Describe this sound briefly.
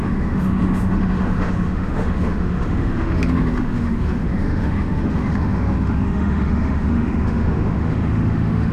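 Steady engine drone and road noise inside a moving city bus, its engine note shifting up and down a few times.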